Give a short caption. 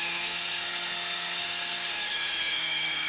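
Radio-controlled model helicopter's drive whining steadily, heard from inside the fuselage.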